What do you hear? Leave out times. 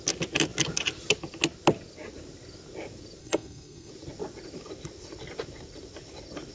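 Plastic canopy hatch of a Pro Boat UL-19 RC boat being fitted onto the hull and pressed into place by hand: scattered clicks, taps and rubbing of plastic.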